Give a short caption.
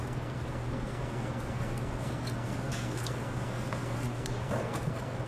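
A knife slicing through a raw yellowtail fillet on a cutting board, with soft wet squishing and a few faint ticks of the blade, over a steady low background hum.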